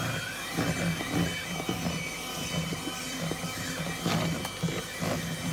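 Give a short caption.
Electric hand mixer running steadily with a motor whine, its beaters churning thick cupcake batter in a plastic bowl.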